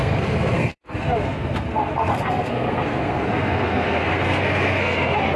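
Indistinct background voices over a steady low outdoor hum, broken by a brief dropout to silence about a second in.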